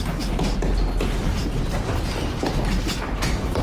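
Boxing-gym background: scattered knocks and taps at uneven intervals over a low steady hum.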